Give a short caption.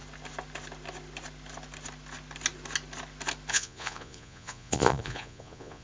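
Precision screwdriver undoing screws from the back of a 1980s Bush clock radio, with the case being handled.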